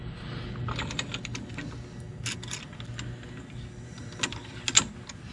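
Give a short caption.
Metal clicks and scraping from a hand-cranked threaded caliper spreader being turned against a brake pad, pushing the front brake caliper's piston back.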